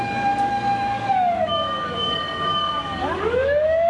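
Fire engine siren on a Japanese aerial ladder truck: a held wailing tone that sinks in pitch about a second in, then swoops back up to full pitch near the end. A low rumble runs beneath it.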